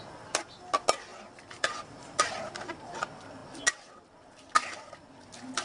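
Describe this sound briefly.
Metal spatula clattering and scraping against an aluminium pot while scooping boiled shrimp out of the water into a plastic colander: about ten sharp knocks spread irregularly.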